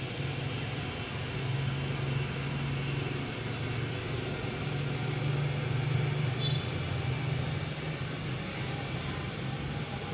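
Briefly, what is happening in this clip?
A steady low mechanical drone with an even rushing noise over it.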